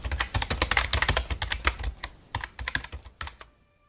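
Computer keyboard typing: a rapid run of key clicks that thins out and stops about three and a half seconds in, with a couple of last clicks near the end.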